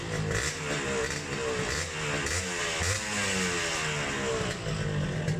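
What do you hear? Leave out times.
Kawasaki Victor 150's single-cylinder two-stroke engine running through a GL silencer fitted to the stock pipe with its baffle removed. It idles steadily.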